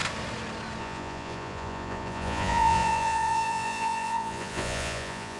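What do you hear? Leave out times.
Car sounds.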